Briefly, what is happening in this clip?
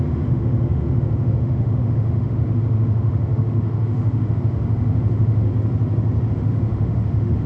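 On-board sound of a NABI 40-foot transit bus's Cummins ISL9 straight-six diesel engine running with a steady low drone.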